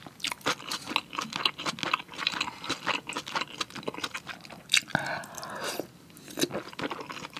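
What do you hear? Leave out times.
Close-miked chewing of a mouthful of pork kimchi stew and rice, made of many small wet clicks and crunches.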